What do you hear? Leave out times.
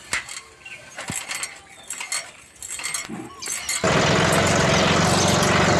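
A few short bird chirps.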